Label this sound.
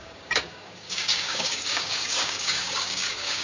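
cleaver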